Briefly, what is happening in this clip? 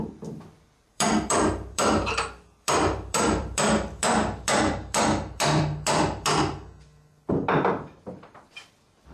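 Carpenter's hammer striking a chisel driven into a wooden boat timber.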